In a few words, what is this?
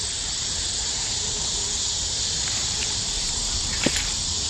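insects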